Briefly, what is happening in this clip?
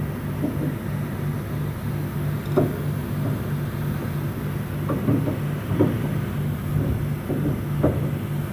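Air conditioner outdoor unit with a newly fitted three-phase compressor running with a steady mains hum, after the air has been purged from the lines.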